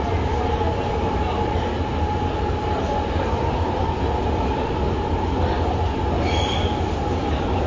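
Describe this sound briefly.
Xiamen Metro Line 3 train running at steady speed, heard inside the passenger car.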